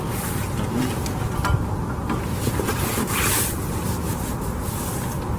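Wind rumbling on the microphone, with faint scattered rustles and ticks.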